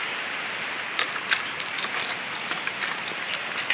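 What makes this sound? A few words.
rain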